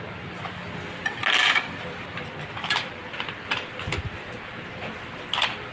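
Short clicks and clinks of metal tweezers and hands working on a quartz table clock's metal case as its glass crystal is pried off and set down on a wooden table. A handful of separate clinks, the loudest and longest about one and a half seconds in.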